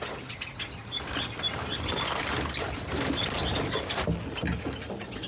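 Java sparrows chirping with many short high calls, over a few knocks from handling the clay nest pot and the wire cage; the loudest knock comes about five seconds in.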